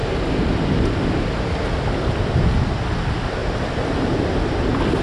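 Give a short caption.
Steady rushing of turbulent water from dam spillway flood gates releasing a heavy flow, mixed with wind buffeting the microphone.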